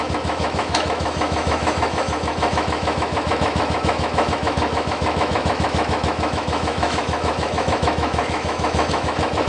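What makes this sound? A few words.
motorcycle engine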